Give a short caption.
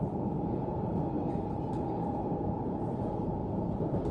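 Inside a Kawasaki–Nippon Sharyo C751B metro train running between stations: a steady rumble of wheels on track with a faint whine that slowly drifts down in pitch.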